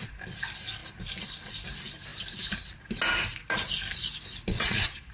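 A utensil stirring a butter-flour roux and milk in a stainless steel saucepan, scraping steadily, with a few sharp clinks against the pot, the loudest a little past halfway.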